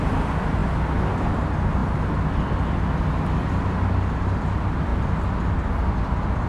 Bells signaling 6 o'clock as well as local traffic. Recorded using the onboard Zoom H4n microphones.
Baltimore, MD, USA